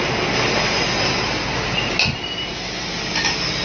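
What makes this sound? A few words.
mixing bowl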